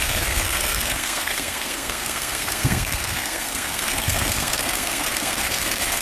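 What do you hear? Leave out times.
Shallow brook babbling as it splashes over a low weir of logs and stones, a steady rush of water.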